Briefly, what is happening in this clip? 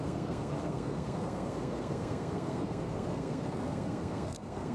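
Fast mountain creek rushing over rocks in whitewater, a steady loud hiss.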